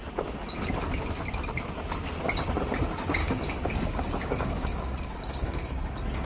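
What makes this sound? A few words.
vehicle engine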